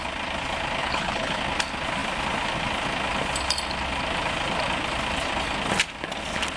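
An engine running steadily, most likely the fire brigade's pump or vehicle engine during a hose-laying drill, with a few sharp metallic clicks and knocks over it.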